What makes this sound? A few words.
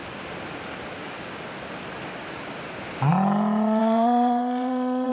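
wind, yell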